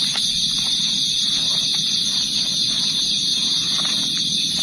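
Chorus of night insects, a steady high-pitched shrill drone that does not let up, with a couple of faint clicks.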